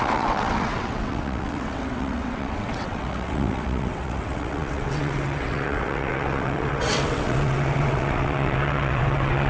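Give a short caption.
Jet noise from a Boeing 747-400 on final approach with gear down, its four Rolls-Royce RB211 engines growing louder as it nears.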